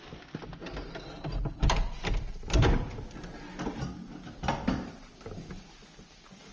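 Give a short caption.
A door being opened by its lever handle.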